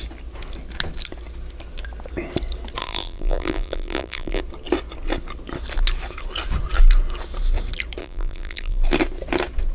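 Close-miked chewing of food, with many short wet crackles and crunches. In the second half a ranch-dipped baby carrot is bitten and crunched, the loudest crunch coming about seven seconds in.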